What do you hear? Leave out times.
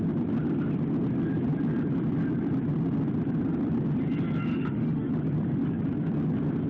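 Steady cabin roar inside an Airbus A340-600 airliner in flight: engine and airflow noise heard from a passenger seat, loud and unbroken, during the descent.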